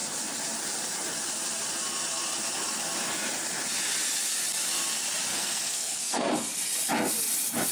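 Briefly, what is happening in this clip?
Austerity 0-6-0 saddle tank steam locomotive hissing steam.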